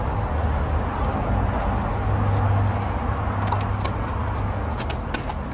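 Light metallic clicks and taps as a rusty jeweler's hand vise, still seized solid after electrolysis, is handled and worked with rubber-gloved hands, over a steady low hum. A sharper knock comes near the end.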